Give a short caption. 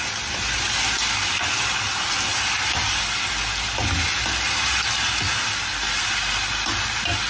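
Pork and chicken pieces sizzling as they brown in a nonstick pan, stirred with a wooden spoon that knocks against the pan now and then.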